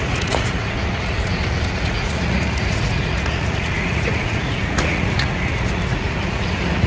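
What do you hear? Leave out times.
Seam ripper cutting the stitches of a sail slider's webbing strap, with the sailcloth being handled: scattered small clicks and snips over a steady low background hum.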